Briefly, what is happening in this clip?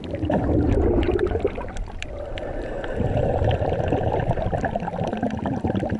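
Underwater water sound: a deep rumbling wash with two long surges of bubbling and gurgling.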